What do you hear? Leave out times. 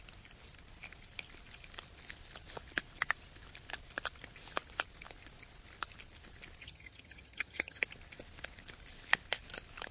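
Coatis eating cracked corn among dry leaves.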